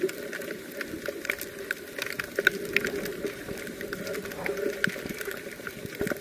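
Underwater ambience picked up by a camera in a waterproof housing: a muffled wash with many small, irregular clicks and crackles.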